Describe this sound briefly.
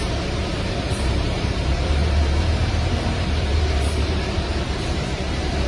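Steady low rumble of a road vehicle's engine and tyres, heard from inside the moving vehicle.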